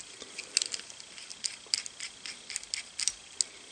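A small hex driver turning a tiny bolt back into a model helicopter's swash driver arm, with small metal and plastic parts being handled: faint, scattered light clicks and ticks.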